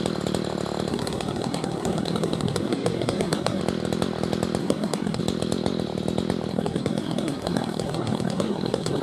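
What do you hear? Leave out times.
Gasoline chainsaw running.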